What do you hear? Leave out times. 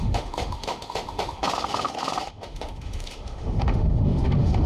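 Airsoft gunfire across the field.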